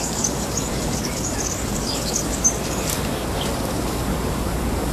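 Outdoor nature ambience of insects chirring, a high-pitched shimmer that fades after about three seconds, over a faint low rumble.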